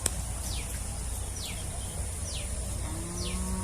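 A bird repeating a short, high falling whistle about once a second over a low steady background hum. A single sharp click comes shortly after the start.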